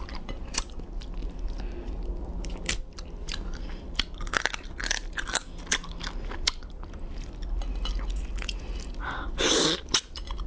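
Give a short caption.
Close-miked eating of a soy-marinated raw crab: crab shell crunching and cracking between the teeth, with chewing, as a rapid irregular run of sharp crackles.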